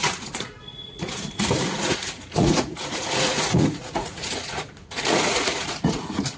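Plastic wrapping crinkling and rustling as it is pulled off a casserole pot, with several sharper crackles and knocks along the way.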